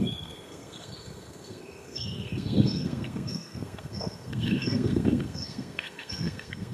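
Small birds singing, one repeating a short high note at even intervals from about one and a half seconds in, with other chirps around it. Low muffled noise swells and fades underneath.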